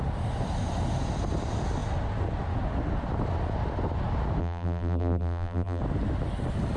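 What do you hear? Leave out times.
Wind rushing over a bike-mounted camera's microphone at racing speed, about 40 km/h, mixed with tyre noise on asphalt: a steady low rumble with a few brief higher hissing passages.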